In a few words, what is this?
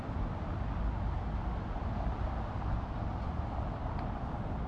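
traffic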